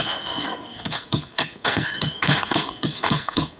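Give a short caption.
Repeated sharp chops and knocks of a tool striking wood.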